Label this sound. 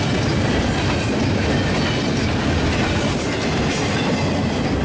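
freight train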